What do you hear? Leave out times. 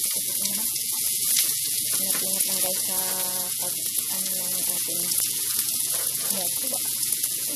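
Chopped onion sizzling steadily in hot oil in a frying pan, stirred now and then with a spatula.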